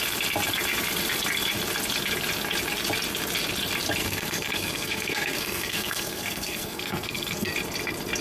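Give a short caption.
Butter and cooking juices sizzling in a hot stainless-steel frying pan, a steady hiss.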